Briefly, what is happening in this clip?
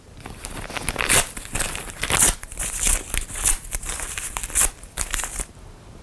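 Paper being torn by hand into small pieces: a run of crinkling and several sharp rips.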